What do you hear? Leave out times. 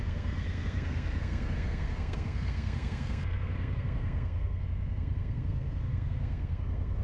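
Dual-sport motorcycle engine running under way, its pitch rising and falling with the throttle.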